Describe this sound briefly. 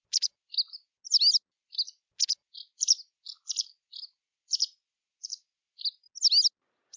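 White wagtail calling.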